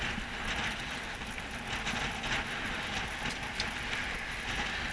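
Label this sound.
bicycle ride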